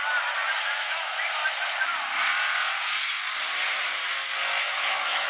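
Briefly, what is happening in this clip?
A Chevy El Camino and a Fox-body Ford Mustang drag racing.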